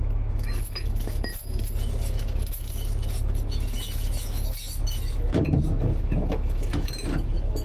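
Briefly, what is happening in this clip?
Heavy steel recovery chain clinking and rattling in bursts as it is handled and wrapped around a truck axle, over the steady low hum of an idling vehicle engine.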